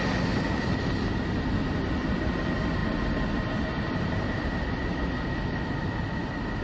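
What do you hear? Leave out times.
Neptune's radio emissions converted into sound: a steady, deep rumbling hiss with a thin high tone held above it.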